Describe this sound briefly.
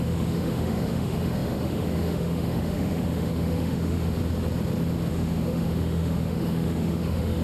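Aeros Skyranger light aircraft's engine and propeller running at steady power in flight, heard from the cockpit: a loud, unbroken drone.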